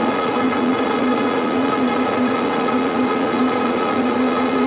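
Steady hum with a clear tone and its overtones over a noisy rush from a car-amplifier test bench: two amplifiers driven at full output into load banks, pulling over 500 amps through the power wire.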